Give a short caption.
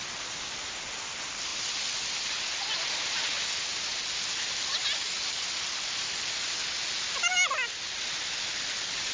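Large fountain's water cannons and jets spraying and splashing into the basin: a loud, steady rush of falling water.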